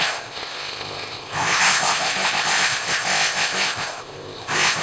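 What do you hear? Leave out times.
Stihl MS 180 C two-stroke chainsaw cutting branches.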